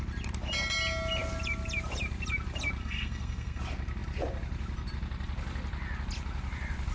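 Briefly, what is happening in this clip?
An engine idling with a low, even throb throughout.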